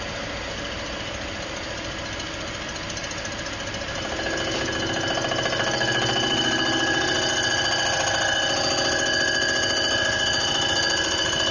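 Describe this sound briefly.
Comec ACF200 head-surfacing machine's cutter taking a light 0.002-inch skim cut across a cast-iron IHC C60 cylinder head, running with a steady mechanical whine.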